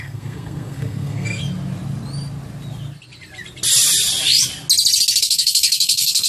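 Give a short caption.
Lovebird singing: a short, rapid chattering trill.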